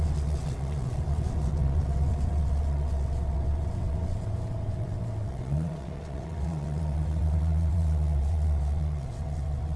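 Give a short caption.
Modified exhaust of a 2018 Volkswagen Golf SportWagen's turbocharged four-cylinder heard from inside the cabin: a low, steady drone at light load while the car slows at around 2,000 rpm.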